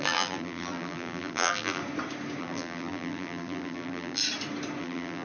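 Metal kitchenware clattering and clinking as a three-pronged steaming-plate lifter is handled at a wok: a few sharp clinks, the loudest about one and a half seconds in and again past four seconds. A steady low hum runs underneath.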